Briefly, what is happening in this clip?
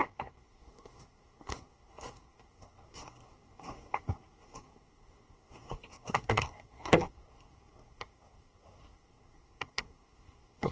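Sparse light knocks, clicks and rustles of things being handled by hand.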